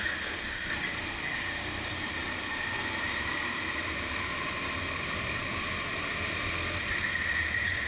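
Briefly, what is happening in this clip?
Go-kart running at speed, heard from on board, its pitch climbing again and again as it accelerates out of corners.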